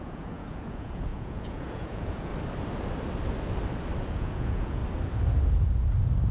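Wind buffeting the microphone in flight: a steady low rumbling rush that grows louder about five and a half seconds in.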